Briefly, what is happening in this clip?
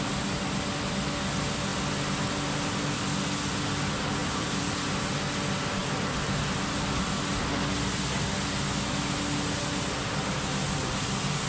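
Kubota L6060 tractor's diesel engine running steadily while its rotary broom spins, the bristles sweeping snow off pavement with a steady hiss.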